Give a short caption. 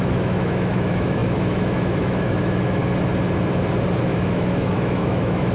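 Flour packing machinery running in a loud, steady drone: a constant low hum under an even mechanical hiss, unchanging throughout.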